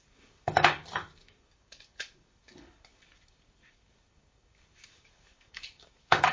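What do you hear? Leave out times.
Plastic plug-in relay being slotted into and pulled from plastic relay bases: clicks and rattles of plastic on plastic.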